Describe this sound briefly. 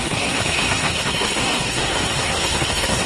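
Handheld angle grinder cutting a porcelain tile: a loud, steady grinding of the disc through the tile.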